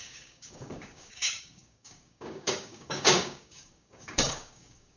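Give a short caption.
Household handling sounds while food is put away: several sharp knocks and clatters.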